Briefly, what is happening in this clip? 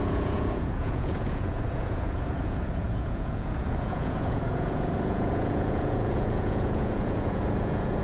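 Motorcycle engine running under way, over a steady rush of wind and road noise.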